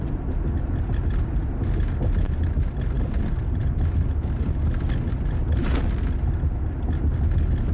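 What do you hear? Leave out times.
Road and engine noise of a moving car heard from inside the cabin: a steady low rumble, with a few sharp knocks now and then.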